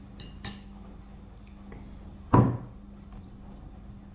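Light clicks of cutlery and dishes, then one loud knock on the table about two and a half seconds in, over a steady low hum.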